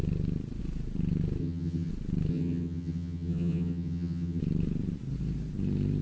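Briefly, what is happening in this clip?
Domestic cat purring close up.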